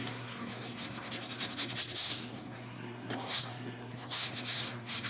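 Scraping and rubbing as a pizza is worked on a metal pizza peel on a marble counter, in irregular bursts with a run of quick strokes early and louder scrapes near the middle and end. A steady low hum runs underneath.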